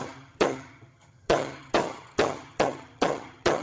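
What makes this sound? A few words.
slapper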